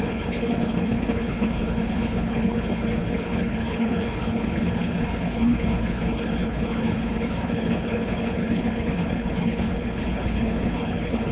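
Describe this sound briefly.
A steady mechanical hum that does not change, with a few faint clicks.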